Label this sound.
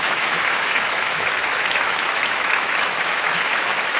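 audience applause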